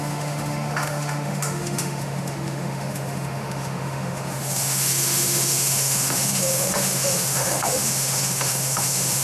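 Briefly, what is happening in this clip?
Sliced garlic frying in oil in a stainless steel skillet, stirred with a spatula that scrapes the pan now and then.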